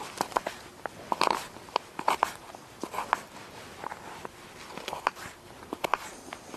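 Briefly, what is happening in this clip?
A knife slicing through a raw sweet potato and knocking down onto a wooden chopping board.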